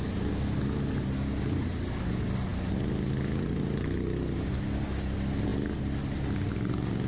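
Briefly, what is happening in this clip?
Quad bike (ATV) engine running as it is ridden through mud, its pitch rising and falling with the throttle.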